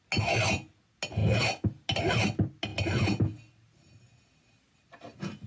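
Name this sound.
file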